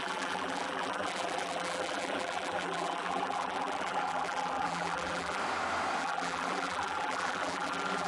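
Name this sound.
truck engine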